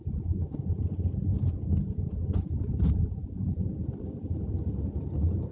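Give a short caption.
Car driving at low town speed, heard from inside: a steady low rumble of engine and road noise.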